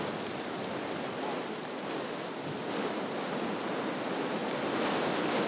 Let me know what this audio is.
Sound effects > Natural elements and explosions
gusts on a brush
brush, fifeld-recording, gale, gust, gusts, weather, wind, windy